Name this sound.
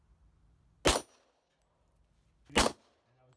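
pistol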